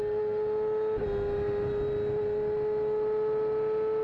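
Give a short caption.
Engine of a BRC CM05 Evo sports prototype heard from the cockpit during a hillclimb run.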